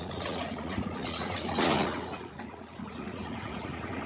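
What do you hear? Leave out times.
Diesel engine of a high-reach demolition excavator running steadily as it tears into a building.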